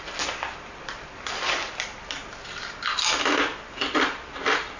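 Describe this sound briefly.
Close-up crunching and chewing of hard, kettle-cooked barbecue potato chips: a string of irregular crisp crunches as each bite is broken up.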